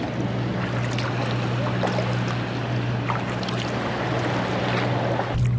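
Sea kayak paddling over calm water: paddle strokes splashing and dripping, with water lapping at the hull, over a steady low hum. The hum gets louder and the splashing drops away near the end.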